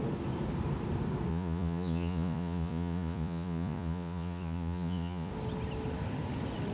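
Steady low outdoor rumble, with a few faint short bird chirps over it.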